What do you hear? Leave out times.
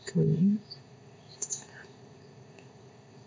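Computer mouse buttons clicking.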